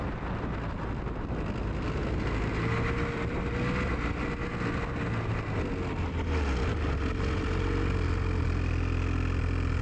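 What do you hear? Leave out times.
Ski-Doo Expedition Xtreme snowmobile running along a trail.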